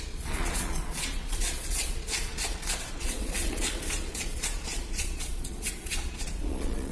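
A small wrapper being tapped and crinkled over a glass flask as solid potassium iodide is shaken into it: a run of light, quick ticks, about three or four a second, then one sharper click near the end.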